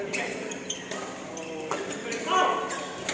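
Indistinct voices talking in a badminton hall, with several sharp clicks of rackets striking shuttlecocks on nearby courts.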